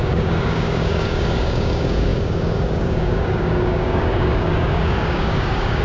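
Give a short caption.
Steady road noise of a vehicle driving through city streets: a continuous low rumble with a constant mid-pitched hum over it.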